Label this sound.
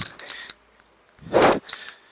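breathing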